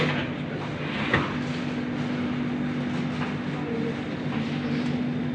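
Steady machine hum with a low, even drone, with a brief louder rush near the start and a sharp click about a second in.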